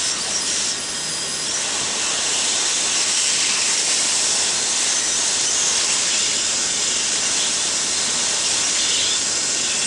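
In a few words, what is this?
gas torch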